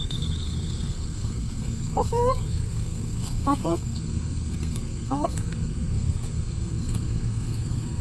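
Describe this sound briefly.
Hens clucking now and then as they forage on grass.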